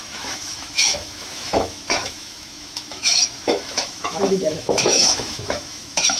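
Metal spatula scraping and stirring a mashed-potato filling around a metal kadhai in a dozen or so uneven strokes, over the steady sizzle of the filling frying in oil.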